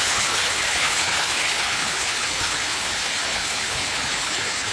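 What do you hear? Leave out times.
Lionel O-27 model trains running on tubular three-rail track.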